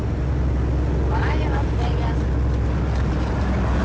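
Steady low drone of a semi truck's diesel engine and tyres, heard from inside the cab while cruising at highway speed.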